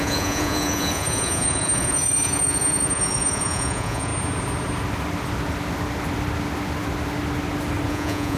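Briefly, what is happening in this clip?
Two-car diesel railcar pulling into a station: its engine drone grows louder as the cars draw level and pass.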